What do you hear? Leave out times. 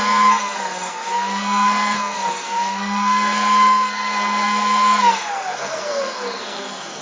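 Table-mounted wood router running at high speed with a steady whine.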